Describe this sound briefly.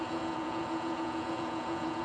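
Sur-Ron electric dirt bike's motor whining as it accelerates.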